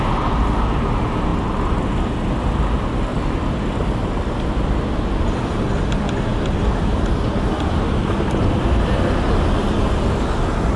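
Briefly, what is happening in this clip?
Riding an e-bike in city traffic: road and traffic noise with wind rumbling on the microphone.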